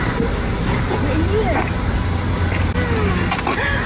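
A car idling with a steady low hum, faint voices talking over it, and a couple of sharp clicks near the end.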